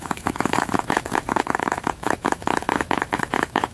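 Fingers rubbing and crinkling a small orange bag close to the microphone, a quick, dense run of crackles and clicks throughout.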